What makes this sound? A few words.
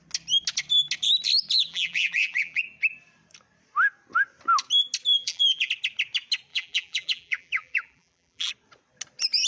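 leafbird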